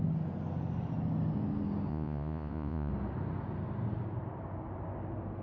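A vehicle or machine engine running steadily as a low rumble under an even outdoor hiss, a little fainter in the second half.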